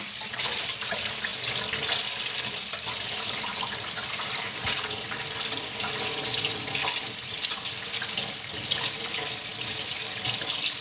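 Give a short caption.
Kitchen tap running steadily into a stainless steel sink, splashing over raw chicken pieces being rinsed by hand.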